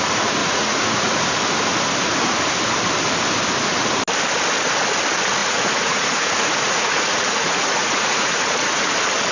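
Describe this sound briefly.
Water rushing steadily over a rocky stream cascade and small waterfall.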